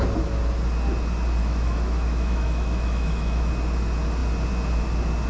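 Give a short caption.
Shonan Monorail rubber-tyred suspended monorail car running, heard from inside the front of the car. A steady low rumble carries a faint high whine.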